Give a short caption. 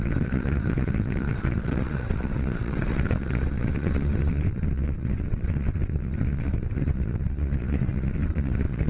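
Wind rushing over the microphone of a camera on a moving motorcycle, with a Honda CB500 parallel-twin engine running under it at track speed.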